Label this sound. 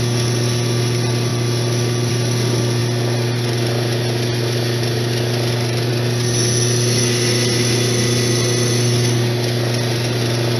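lathe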